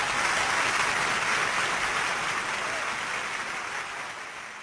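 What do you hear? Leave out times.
Applause.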